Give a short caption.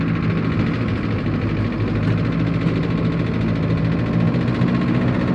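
1950 Land Rover Series 1's four-cylinder petrol engine running steadily at low speed as the vehicle crawls along a rough track towards the listener, growing gradually louder as it approaches.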